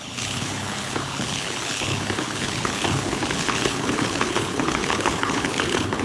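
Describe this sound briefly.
DeWalt drill at its third speed driving a rubber wheel on a concrete floor, spinning a rider on a wooden board: the drill motor and the wheel grinding and chattering on the concrete, loud and rough.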